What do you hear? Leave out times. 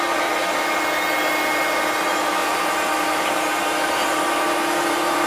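Quantel HAL Express video compositing system running just after power-on: a steady machine hum and fan noise with a constant mid-pitched tone, while it boots.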